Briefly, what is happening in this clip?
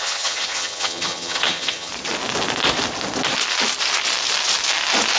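Water jet from a garden hose spray nozzle hitting a tractor's cab, tyres and rear hitch and splashing onto the wet concrete, as detergent is rinsed off. It is a steady hissing spatter with many irregular sharp splats.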